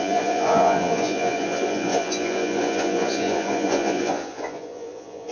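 Tricity Bendix AW1053 washing machine's motor turning the drum through the wash, a steady hum with a faint high whine, which stops about four seconds in at the end of the wash tumble, just before the drain stage.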